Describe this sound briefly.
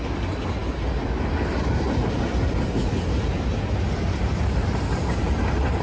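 Freight cars of a BNSF mixed freight train (tank cars, covered hoppers and boxcars) rolling past: steel wheels clicking over the rail joints over a steady low rumble.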